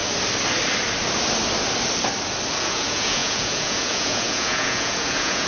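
A loud, steady, even hiss with no rhythm or pitch, brightest in the high treble, with one faint click about two seconds in.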